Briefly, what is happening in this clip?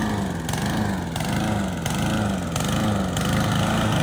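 A 170 cc four-stroke lawn mower engine running under load.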